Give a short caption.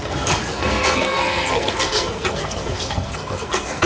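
Calves mooing, a few drawn-out calls, among short knocks and clanks.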